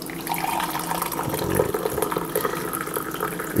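Freshly brewed hot coffee pouring from a coffee-maker carafe into a mug, a steady stream of liquid filling the mug.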